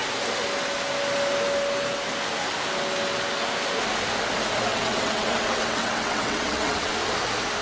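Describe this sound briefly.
Lionel O gauge model trains and motorized accessories running on a layout: a steady rushing noise with a faint motor whine that drops out and returns.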